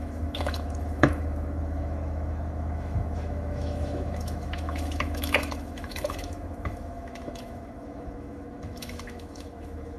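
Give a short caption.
Wooden spoon stirring thick beef stew in a stainless steel pot: wet squelching and sloshing with scattered scrapes and light knocks against the pot.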